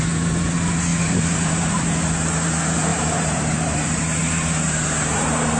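Car engine held at steady high revs under heavy load, pulling against a chained vehicle in a tug of war, with tyres spinning on dry grass and dirt.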